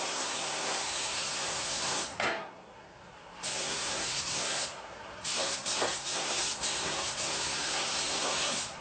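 Compressed-air spray gun spraying etch primer, a loud hiss that starts and stops in about five bursts of one to two seconds as the trigger is pulled and released. A single sharp knock sounds about two seconds in.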